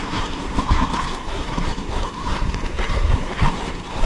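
Inline-skate wheels rolling on asphalt, with wind buffeting the microphone at downhill speed: a steady rumbling hiss that swells and dips.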